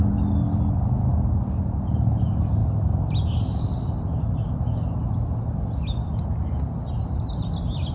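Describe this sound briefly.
Several songbirds singing and chirping in a morning chorus.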